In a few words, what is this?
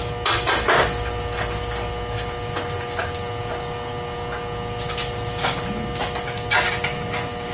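hand tools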